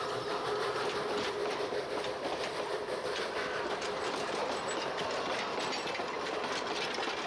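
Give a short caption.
Narrow-gauge forest railway steam train running on the track, with wheels clicking rapidly over the rails and steady tones over the rattle.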